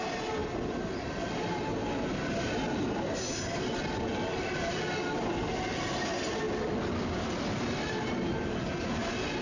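Double-stack intermodal container train passing at close range: steel wheels on the rails making a loud, steady rumble and clatter, with thin squealing tones running through it.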